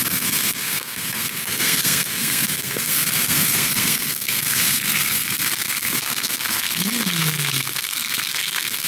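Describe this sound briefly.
Food sizzling and crackling in a frying pan, a steady dense spatter of tiny pops.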